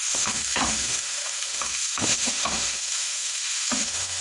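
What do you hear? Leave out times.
Vegetable fried rice sizzling in a non-stick pan while a wooden spoon stirs it, with irregular scrapes and knocks of the spoon against the pan over a steady hiss.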